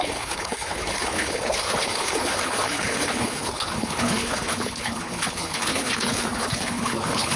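Water splashing and slapping as a crowded netful of fish thrash at the surface, with many short sharp splashes throughout. Low cooing calls rise and fall from about a second in.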